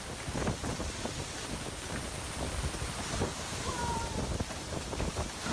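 Tornado-force wind driving heavy rain against a house and yard: a loud, dense, steady rush of rain and wind, with irregular gusts buffeting the microphone.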